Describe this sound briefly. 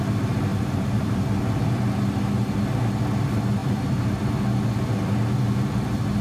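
Combine harvester's diesel engine idling steadily.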